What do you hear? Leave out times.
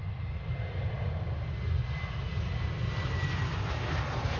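Jet airliner's engines at takeoff power: a heavy, loud rumble with a fan whine falling in pitch as the aircraft passes.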